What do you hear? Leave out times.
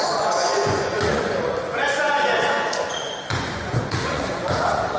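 A basketball bouncing on a hardwood court in a large, mostly empty sports hall, heard as short sharp knocks, with people talking through much of it.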